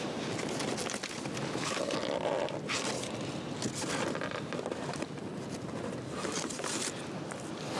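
Charcoal fire crackling under a whole fish grilling in a wire basket, with sharp pops scattered through, over a steady rushing noise.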